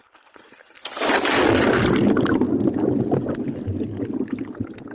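A camera plunging into shallow seawater about a second in: a sudden splash, then muffled underwater rushing and bubbling that slowly fades.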